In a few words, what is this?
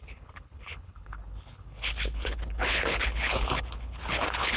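footsteps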